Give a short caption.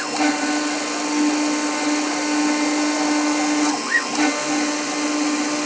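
New Hermes Vanguard 4000 engraving machine running, its spindle turning a diamond drag bit that engraves a corner flourish into anodized aluminum.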